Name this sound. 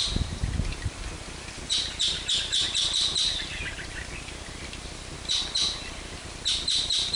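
bird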